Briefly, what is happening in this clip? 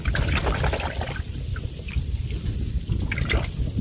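Water lapping and trickling against the hull of a small boat, with a low steady rumble underneath.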